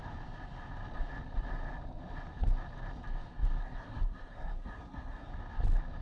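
Wind buffeting an action camera's microphone on a windsurfer sailing fast over choppy water, with a steady rush of water and air, a thin steady whistle underneath, and several sharp thumps, the loudest near the end, as the board slaps the chop.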